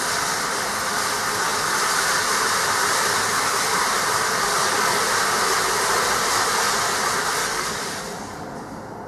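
Metal roll cages being wheeled across hard ground, a continuous rolling rattle that swells, holds, then drops away about eight seconds in.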